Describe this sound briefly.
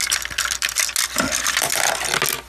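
Plastic clicks, snaps and rattles from a Transformers Six Shot action figure being handled and transformed, its parts knocking and clicking in quick clusters.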